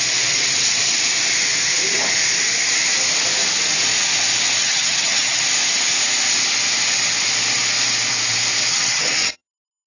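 Steady hiss from a lit LPG ring burner with a pan of green vegetables frying on it. The hiss is unchanging and cuts off suddenly near the end.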